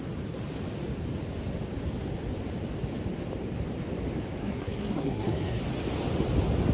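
Surf breaking and washing up the beach, with wind buffeting the microphone; the rush of water swells louder for a couple of seconds near the end.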